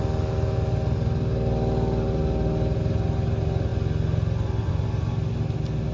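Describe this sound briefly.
Cessna L-19 Bird Dog's flat-six piston engine and propeller droning steadily as the plane flies over. It grows loudest.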